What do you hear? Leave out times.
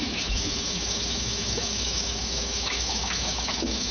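Kitchen sink faucet running steadily, the stream splashing into the sink as hands are washed under it, with a few faint knocks.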